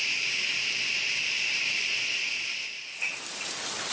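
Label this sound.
rain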